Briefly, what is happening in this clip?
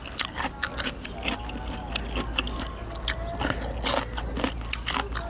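A person chewing crunchy raw vegetables, such as green bitter gourd.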